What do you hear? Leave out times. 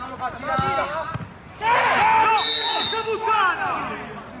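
Men shouting on a five-a-side football pitch.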